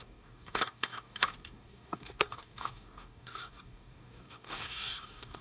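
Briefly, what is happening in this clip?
Small precision screwdriver scraping and clicking against the screws and plastic underside of a Logitech M570 trackball as its case screws are worked out. Spells of scratchy scraping alternate with many sharp little clicks of plastic being handled.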